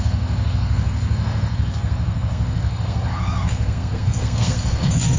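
A nursing mother cat purring steadily, a low, fast pulsing. A brief high chirping call about three seconds in, and a short rustle of the kittens shifting about four and a half seconds in.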